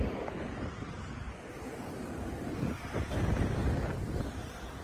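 Wind buffeting the phone's microphone: a steady rushing noise that swells in gusts at the start and again midway.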